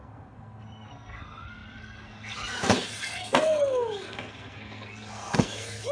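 Electric RC short-course truck driving and jumping. The motor whine rises as it speeds up, sharp knocks come from hits and landings, and falling whines follow them as the motor slows.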